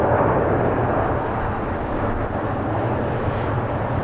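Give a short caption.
Jet engine noise from an Airbus A350-900's Rolls-Royce Trent XWB engines as the airliner rolls out on the runway just after touchdown.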